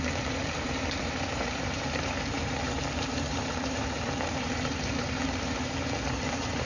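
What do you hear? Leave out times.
A lidded pot of napa cabbage and chicken broth simmering on the stove: a steady bubbling hiss with a low hum underneath, and a faint knock or two.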